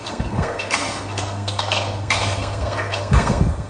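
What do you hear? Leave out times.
Metal spatula scraping and clinking against a wok as peanuts in their shells are stirred and dry-roasted, a run of irregular clicks and scrapes with the shells rattling.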